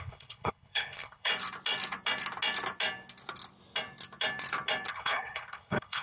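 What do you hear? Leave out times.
Ratcheting box-end wrench clicking stroke after stroke as a bolt is run in and tightened.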